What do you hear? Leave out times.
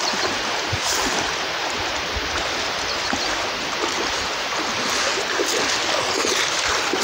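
Shallow river water sloshing and trickling as a cast net is dragged through it by a wading fisherman, with many small splashes and drips.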